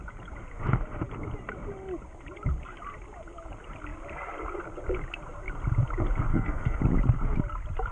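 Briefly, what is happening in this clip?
Muffled sloshing and rumbling of lake water picked up by a camera held underwater, with irregular swells and scattered sharp knocks and clicks.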